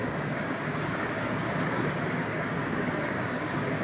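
Thekua (wheat-dough sweets) deep-frying in oil in a kadhai over low heat: a soft, steady sizzle with a few faint crackles.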